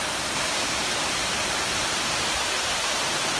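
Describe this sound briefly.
Garden waterfall, a wide curtain of water falling over a rock ledge into a pond: a steady, even rush of splashing water.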